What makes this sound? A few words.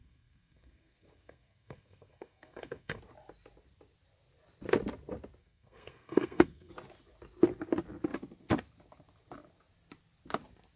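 outboard cowling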